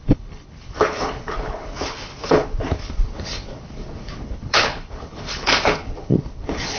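Tarot cards being shuffled and cut by hand against a table top: irregular slaps and swishes of the cards, starting about a second in.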